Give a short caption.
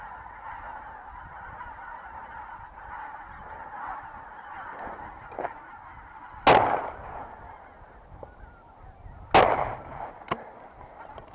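A huge flock of greater white-fronted geese in flight, calling continuously in a dense mass of honking.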